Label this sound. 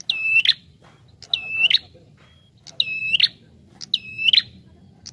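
tailorbird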